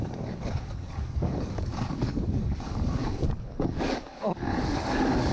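Wind buffeting an action camera's microphone during a fast snowboard run, mixed with the board's base and edges scraping and hissing over snow, with a few sharper scrapes about two-thirds of the way in.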